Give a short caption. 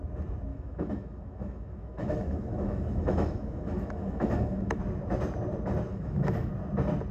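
Meitetsu Bisai Line electric train running along the track, heard from inside the cab: a steady low rumble with sharp wheel clacks at irregular intervals.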